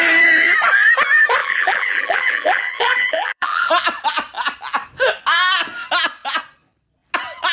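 Two women laughing hard in rapid, high-pitched bursts of cackling, broken by a short silence about six and a half seconds in.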